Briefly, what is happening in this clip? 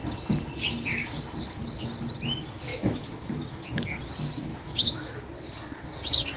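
Birds chirping: short, high chirps at irregular intervals, one a quick rising note.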